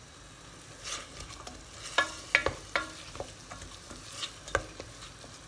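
Onions, garlic and carrots sautéing in olive oil in a large pot with a low sizzle, stirred so that the utensil knocks against the pot several times, each knock ringing briefly.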